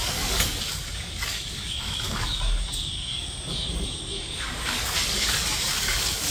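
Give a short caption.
Protective plastic tape being peeled off the frame of a new UPVC sliding glass door: faint rustling with a few short ripping sounds as the strips come away.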